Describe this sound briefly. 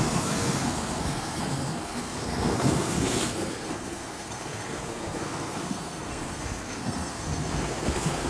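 Sea waves breaking on and washing over rocks.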